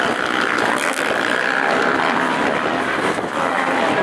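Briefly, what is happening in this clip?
Several racing quad (ATV) engines running hard together.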